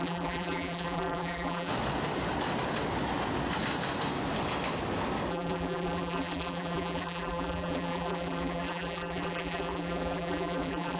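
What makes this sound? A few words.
freight train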